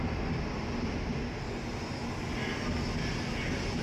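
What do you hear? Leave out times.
N700-series Shinkansen train moving past along the platform: steady wheel and running noise with a faint low hum.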